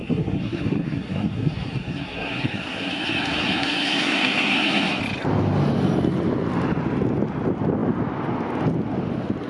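A chainsaw running while brush is cleared, rising in pitch and holding for a few seconds. About halfway through it cuts to the crackle of flames burning a truck, with a low hum under it.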